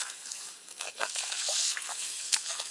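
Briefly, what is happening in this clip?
Water pouring and dripping from a fishing landing net's mesh as it is lifted out of the pond, with small splashes.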